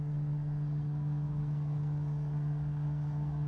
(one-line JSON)
{"title": "Porto, Rua Ferreira Borges - low frequency at Hotel de Boles", "date": "2013-10-02 13:52:00", "description": "air vent located at street level blasting very hot air from the basement (very likely from laundry of the hotel), making constant hum. the grating of the vent expands in the hot air stream, bends and crackles.", "latitude": "41.14", "longitude": "-8.62", "altitude": "42", "timezone": "Europe/Lisbon"}